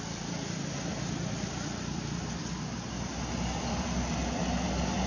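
Distant road traffic: a steady hum with a low rumble that grows louder about halfway through.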